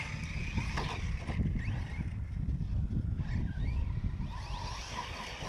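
Large RC trucks' brushless electric motors whining, rising and falling in pitch as they are driven on dirt, over a heavy low rumble.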